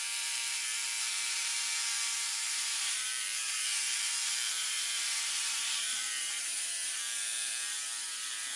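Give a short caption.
Philips OneBlade electric trimmer running with a steady buzz while shaving through shaving foam in a wet shave.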